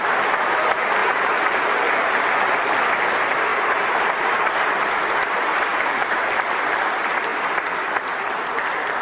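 Sustained applause from a seated audience, a dense even clapping that tapers off slightly near the end.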